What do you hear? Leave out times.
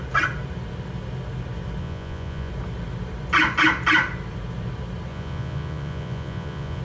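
Z-axis stepper motor of a Genmitsu PROVerXL 4030 CNC router jogging the spindle down in short repeated moves.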